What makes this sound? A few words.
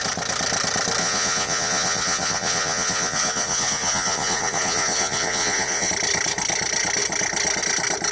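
air compressor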